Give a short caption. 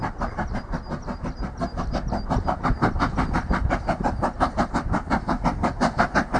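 LMS Black Five 4-6-0 steam locomotive 45231 working hard up a steep gradient with a heavy train. Its exhaust beats come rapid and even and grow louder as it approaches.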